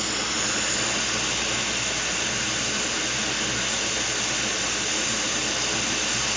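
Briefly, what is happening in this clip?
Hot air rework station blowing a steady hiss onto a MacBook logic board while a replacement U7000 chip is soldered down in flux.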